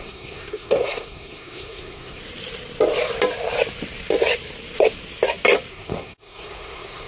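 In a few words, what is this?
stirring spatula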